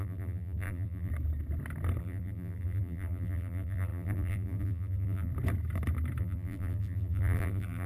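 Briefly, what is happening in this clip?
Small motorboat's engine idling, a steady low hum, with water washing against the hull and a few light knocks.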